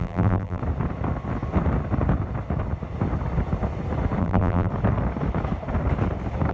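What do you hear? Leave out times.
Indian Railways sleeper coach running at speed, heard at its open doorway: wheels clattering over the rails under heavy wind on the microphone.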